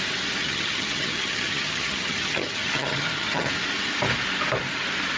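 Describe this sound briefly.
Ground meat and onions sizzling steadily in a frying pan.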